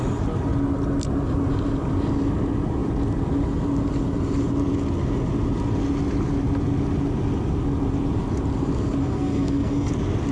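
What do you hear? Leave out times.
Steady low engine hum with a constant droning tone.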